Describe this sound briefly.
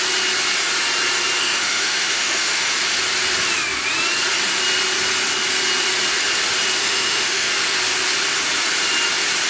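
Handheld electric drill spinning the drum of a drum-type drain snake to clear a blocked kitchen sink drain.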